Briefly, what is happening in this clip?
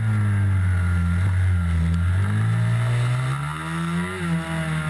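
Mini-motard motorcycle engine heard from on board, revving up and dropping back over and over as the bike accelerates out of corners and slows into them.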